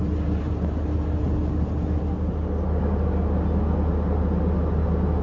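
Steady low drone of a cruise ship's machinery. A steadier, higher hum drops out about halfway through.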